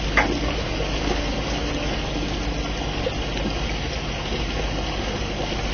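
Steady rain falling during a thunderstorm, an even hiss of water, with one brief tick about half a second in.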